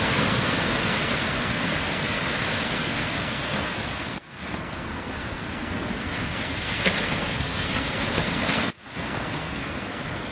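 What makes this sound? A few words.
ocean waves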